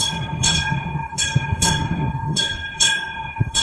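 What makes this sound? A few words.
level crossing bell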